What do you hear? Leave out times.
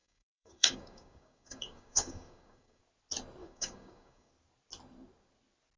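A person chewing a mouthful of food close to the microphone.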